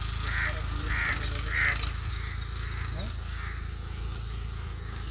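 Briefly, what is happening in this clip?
Crows cawing.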